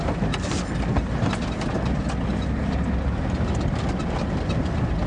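Ford diesel truck being driven: a steady low engine and road rumble with frequent rattles and knocks throughout.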